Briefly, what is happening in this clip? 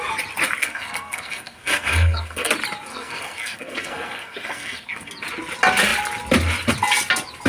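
Metal pots, bowls and a metal tray clinking and scraping as they are handled.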